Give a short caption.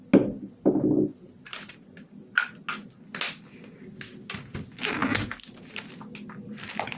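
Close-miked paper crafting sounds: a torn strip of paper being handled and rustled, with hands patting and smoothing down journal pages in soft thunks and taps.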